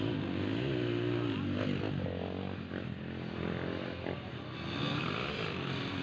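Motocross dirt bike engines revving, the pitch rising and falling.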